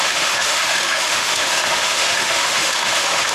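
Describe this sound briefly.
MudMixer portable auger concrete mixer switched on and running steadily, its motor and auger churning gritty concrete mix as it feeds out of the discharge chute.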